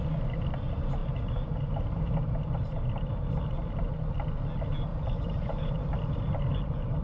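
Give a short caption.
Steady rumble of wind and road noise on a bicycle-mounted camera while riding along a street.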